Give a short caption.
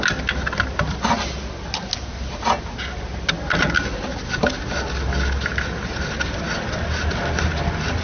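Scattered small metallic clicks and scrapes of a screwdriver and wires being handled at a refrigerator compressor's terminal box.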